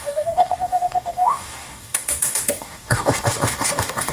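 Airedale Terrier puppies scrambling on a hard porch floor: a run of sharp, loud clicks about halfway through, then dense clicking and scuffling of claws. Earlier, about a third of a second in, a short whistle-like trill rises at its end.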